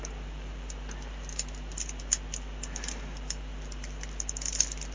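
Small plastic model-kit parts clicking and tapping against each other as they are handled and pressed together, in scattered light clicks that come thicker near the end.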